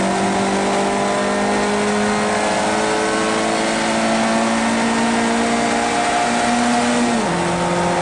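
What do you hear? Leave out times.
Race car engine heard from inside the cockpit, pulling hard through the gears.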